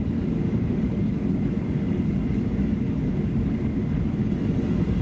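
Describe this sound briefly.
Steady cabin noise inside a Boeing 737-800 on final approach: the CFM56-7B engines and airflow make an even, low-heavy noise, with a faint thin whine above it.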